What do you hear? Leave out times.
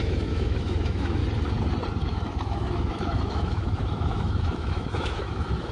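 Compact tractor engine running steadily, pulling a plastic mulch film laying machine, a constant low hum with a few faint clicks.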